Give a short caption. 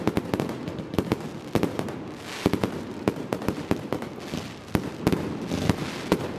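Fireworks display.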